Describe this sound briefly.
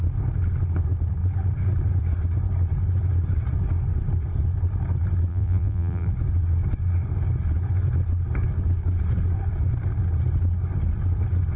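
Steady low rumble of wind buffeting and dirt-track riding noise picked up by a camera on a cyclocross bike's handlebars.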